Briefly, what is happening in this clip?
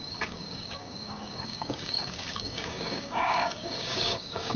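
Close-miked eating sounds: irregular wet chewing clicks and mouth smacks as rice and meat curry are eaten by hand. A faint steady high-pitched whine runs underneath.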